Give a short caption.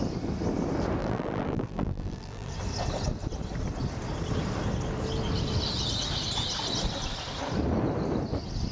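Go-kart at racing speed heard from the driver's helmet: a steady rumble of wind and kart vibration.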